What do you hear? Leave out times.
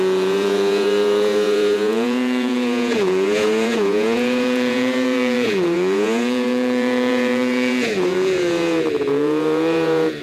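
Arctic Cat M1000 snowmobile's two-stroke twin engine revving up and down over and over as it ploughs through deep powder.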